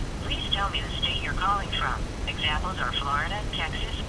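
A person talking in short phrases, the voice thin and narrow like speech heard over a telephone, over a steady low rumble.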